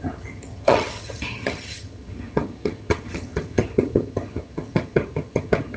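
A sharp knock about half a second in, followed by a brief scrape, then a steady run of light, quick taps, about three to four a second, as reptile food is stirred with water in a small container.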